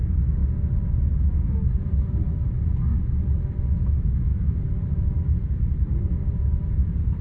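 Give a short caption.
Jet airliner cabin noise in flight: the steady, loud low rumble of the engines and rushing air, with faint steady hums above it.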